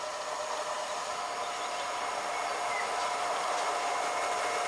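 An approaching Class 186 electric locomotive with a container train: a steady whine of several high tones over an even hiss of wheels on rail, growing gradually louder.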